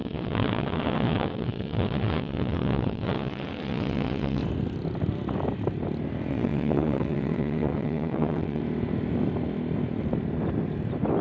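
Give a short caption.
Vehicle engine running steadily on the move, with wind rushing over the microphone and gusting irregularly.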